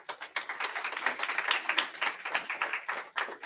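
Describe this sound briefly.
Audience applauding.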